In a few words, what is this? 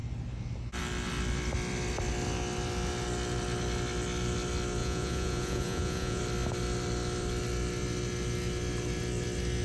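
electric hum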